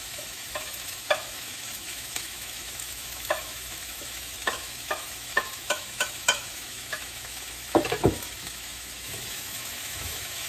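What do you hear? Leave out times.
Shredded carrots and onions sizzling in oil in a frying pan while a wooden spatula taps and scrapes them in and stirs.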